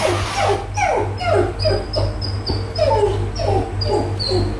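An animal's repeated short cries, each falling in pitch, several a second, with faint high chirps alongside.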